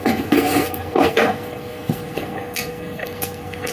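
Close-up sounds of a person eating rice by hand off a steel plate: several short, sharp mouth and chewing noises in the first second and a half, the loudest about a second in, then a few soft clicks.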